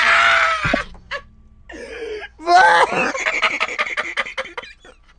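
Loud laughter in bursts, with a sharp, loud outburst about two and a half seconds in that breaks into rapid pulses.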